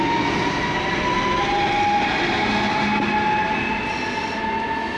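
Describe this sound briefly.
NSB BM72 electric multiple unit pulling out of the station.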